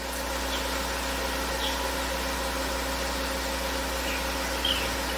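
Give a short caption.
Flatbed tow truck's engine idling.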